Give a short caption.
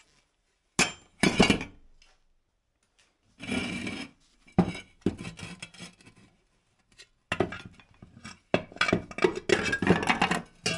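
Metal parts of a dismantled electric water pump clinking and knocking as they are handled and set down on a workbench: a few separate knocks with silent gaps.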